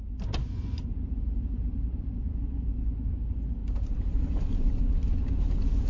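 A vehicle's engine heard from inside the cabin as it pulls away, a low rumble growing louder as it gathers speed, with tyre noise building up about halfway through. Two sharp clicks come within the first second.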